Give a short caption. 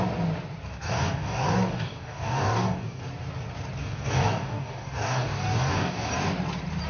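An unlimited 4400-class rock-racing car's engine revving in uneven bursts, rising and falling again and again, as the car crawls down a steep boulder line.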